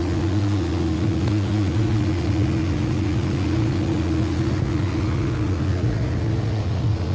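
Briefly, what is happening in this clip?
Pontoon boat's motor running at a steady cruising speed, a constant hum.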